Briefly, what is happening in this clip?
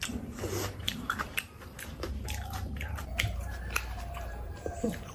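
Close-miked eating of spicy Indian meat curries: biting and chewing, with irregular crunches and wet mouth clicks and a few louder bites, over a steady low hum.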